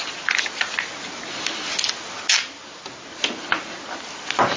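Plastic foregrip parts and small screws clicking and tapping as they are handled and set down on a wooden table: a string of sharp clicks, loudest about two and a half seconds in, with a duller knock near the end.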